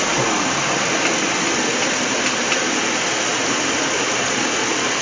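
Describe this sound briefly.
A steady, even hiss-like whir at about the level of speech.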